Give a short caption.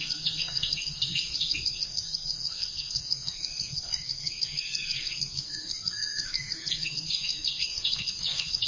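Birds chirping and calling in short repeated phrases over a steady, high-pitched insect trill.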